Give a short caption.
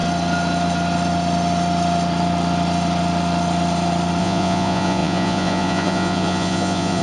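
Toro Dingo TX525 compact tracked loader's engine running steadily while it drives a Harley rake attachment through gravel, with a steady high tone over the engine.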